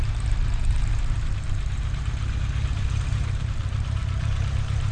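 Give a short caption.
Cessna 172R Skyhawk II's four-cylinder Lycoming piston engine and propeller running at low power on the ground, a steady low drone with a rapid even pulse.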